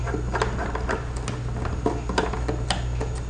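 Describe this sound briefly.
Precision Torx T5 screwdriver working the tiny screws of an RTX 3080 Founders Edition graphics card: faint, scattered small clicks and ticks over a low steady hum.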